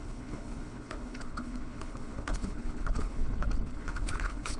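Stylus tapping and clicking on a tablet screen during handwriting: a dozen or so light, irregular clicks starting about half a second in, over a faint steady hum.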